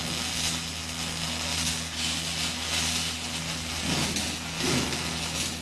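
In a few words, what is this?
welding arc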